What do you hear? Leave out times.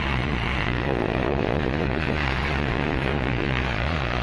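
A 27 hp Force Ox 25 tractor's engine running steadily while it works a front-mounted mini harvester (reaper) through dry crop.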